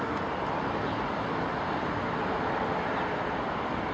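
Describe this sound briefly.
Steam locomotive 46233, an LMS Princess Coronation Class Pacific, approaching at slow speed: a steady rushing hiss with no distinct exhaust beats.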